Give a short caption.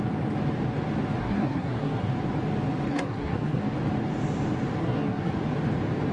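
Boeing 777-300ER cabin noise in flight: a steady, loud roar of airflow and engines, with a faint steady tone above it. A few faint clicks.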